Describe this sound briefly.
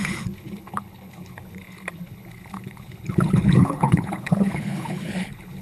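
Scuba regulator breathing heard underwater.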